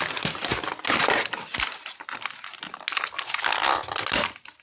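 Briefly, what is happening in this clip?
Clear plastic doll packaging crinkling and rustling in irregular bursts as a fashion doll is unboxed by hand.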